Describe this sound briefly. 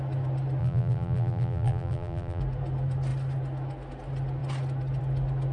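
Steady low mechanical hum, with a few light clicks over it.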